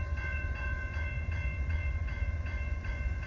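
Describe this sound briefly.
A CSX train rumbles steadily.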